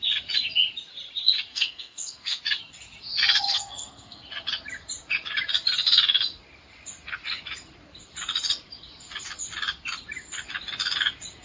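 Small songbirds chirping in trees: runs of short, high chirps, faint, with a sparser stretch about six and a half seconds in.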